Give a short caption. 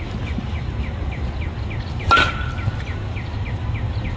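Three sharp hits of a baseball off a 31-inch, 26-ounce DeMarini CF Zen drop 5 (2022) composite bat, each a crisp crack with a short high ring after it.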